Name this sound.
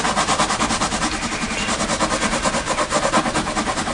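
drawing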